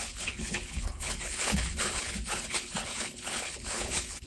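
Thin clear plastic bag crinkling and rustling as it is twisted and tied shut, a faint quick crackle that stops abruptly near the end.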